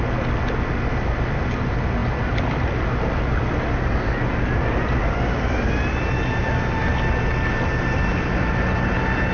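Low steady rumble of harbour tug engines working a large warship alongside. A whine rises from about four seconds in and then holds steady, and a low hum joins near the end.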